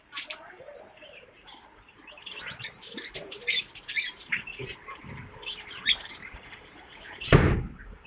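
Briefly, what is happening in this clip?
Chicken giving many short, high-pitched calls, broken by a few loud knocks.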